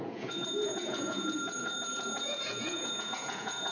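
A reception desk service bell struck rapidly over and over, starting about half a second in, so that its ringing runs on continuously to summon the receptionist.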